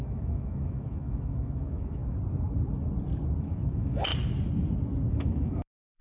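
Golf tee shot about three and a half seconds in: a quick rising swish of the club ending in a sharp crack as it strikes the ball, over a steady low outdoor rumble.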